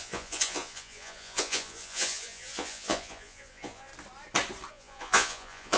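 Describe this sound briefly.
Hands tearing open a sealed Panini Prizm hobby card box and pulling out its foil packs: a run of irregular crinkling, tearing and light knocks of cardboard and packs.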